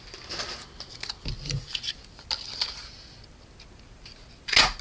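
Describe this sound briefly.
Soft paper rustling and handling.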